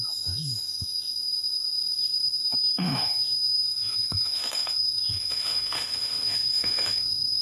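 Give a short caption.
Insects droning steadily on one high pitch, with many small clicks and scrapes throughout.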